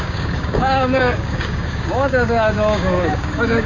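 Men's voices talking in short phrases over a steady low hum from a Ford Ranger pickup idling.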